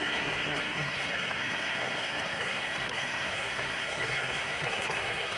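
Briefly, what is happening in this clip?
H0 scale model trains running on the layout track: a steady whir of the models' small motors and gearing, with wheels rolling on the rails and a few faint ticks.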